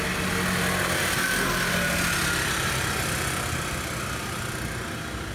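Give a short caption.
A motor vehicle passing by.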